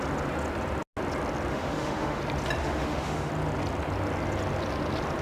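Steady low hum and hiss of background noise, with a few faint clicks and a brief complete dropout just over half a second in.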